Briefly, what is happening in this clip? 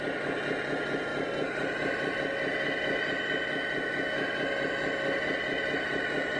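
Scale RC Hitachi Zaxis 330 hydraulic excavator running steadily while it digs.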